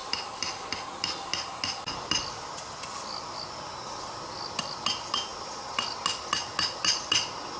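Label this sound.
hammer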